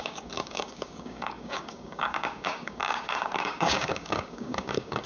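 Plastic food packaging crinkling and rustling as it is handled and torn open, with scattered short clicks and a louder crackle about three and a half seconds in.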